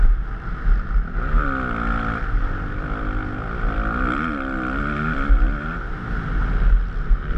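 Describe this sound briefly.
Motocross bike engine heard from the rider's helmet camera, revving hard and easing off again and again as it shifts through the gears around the track, so the pitch keeps rising and falling.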